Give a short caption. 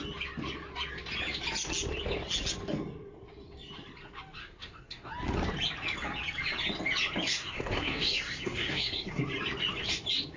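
Budgerigars chattering and chirping in a steady stream of fast clicks and warbles, with wing flutters and a few soft bumps.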